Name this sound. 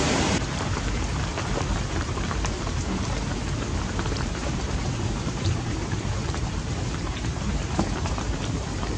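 rain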